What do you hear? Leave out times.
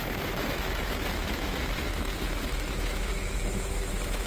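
Tour helicopter in flight with its doors off: steady, loud rotor and engine noise mixed with wind rushing through the open cabin.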